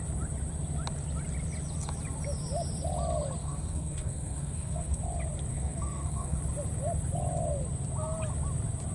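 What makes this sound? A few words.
animal call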